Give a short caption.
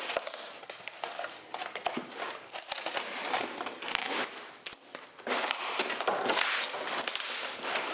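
Old aircraft covering fabric being peeled and torn off a wooden biplane wing, where it was glued on with Poly-Fiber adhesive, in repeated irregular rips and crackles.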